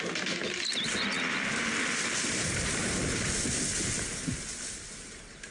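A large fir tree coming down: a rushing swell of branches through the air that peaks with a low crash about halfway through and dies away.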